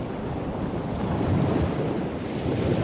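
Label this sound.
waves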